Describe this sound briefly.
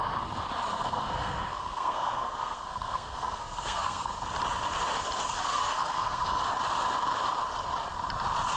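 Wind rushing over the microphone of a moving skier, with the hiss of skis sliding over packed snow.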